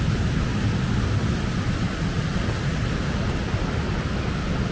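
Steady rushing noise with no distinct separate sounds in it.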